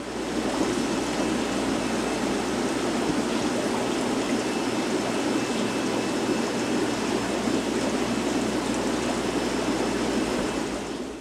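Air bubbling up through aquarium sponge filters: a steady rush of bubbling water over a low, even hum. It cuts off suddenly just before the end.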